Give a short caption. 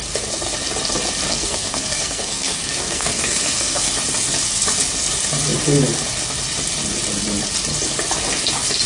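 Food frying in hot oil in a steel pot.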